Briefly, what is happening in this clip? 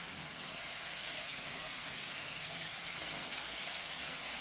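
Water pouring steadily into a shallow tiled fish tank, an even gushing hiss.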